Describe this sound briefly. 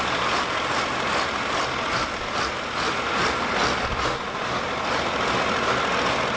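Cummins diesel engine of a two-wheel-drive Ford pulling truck idling steadily.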